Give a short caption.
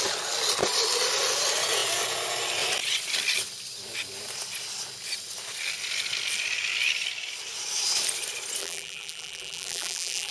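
Electric motor and gearbox whine of RC scale crawler trucks working over roots and dirt, rising and falling in pitch with the throttle.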